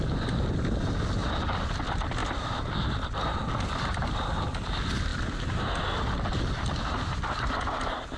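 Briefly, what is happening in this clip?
Wind rushing over the microphone of a mountain biker's camera while riding, over a steady low rumble with scattered rattles and clicks.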